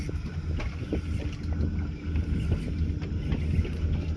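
Boat engine idling, a steady low hum, with wind on the microphone and scattered light knocks.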